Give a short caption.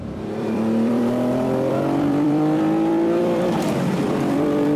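Noble M12 GTO-3's 3-litre twin-turbo V6 accelerating hard through the gears, heard from inside the cabin: the pitch climbs and drops back at each upshift, several times.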